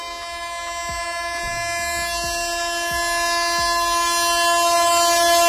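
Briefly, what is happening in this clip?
An Indian Railways electric locomotive's horn sounds one long held note as a Rajdhani Express approaches at speed, growing steadily louder.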